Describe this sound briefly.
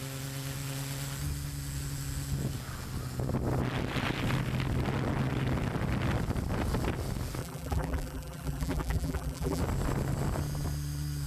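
Brushless motors (LD Power MT 4010-475KV) and 13 x 5.5-inch carbon propellers of a GF 680 multirotor drone humming steadily, heard from the camera on board.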